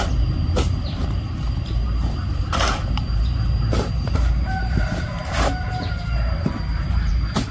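About half a dozen sharp knocks at uneven intervals, with a rooster crowing faintly about midway through.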